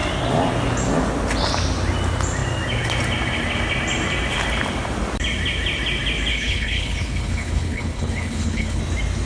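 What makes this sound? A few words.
animal trill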